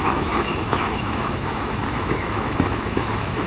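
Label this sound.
horse hooves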